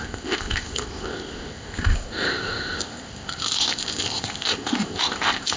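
Close-miked chewing and crunching of crisp pan-fried vegetable dumplings, with short sharp mouth clicks and a louder crunchy bite about three and a half seconds in.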